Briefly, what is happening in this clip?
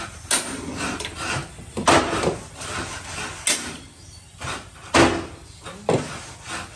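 Hands arranging woven coconut-leaf rice packets in a large metal cooking pot: dry leaves rustle, with a series of sharp knocks at irregular intervals.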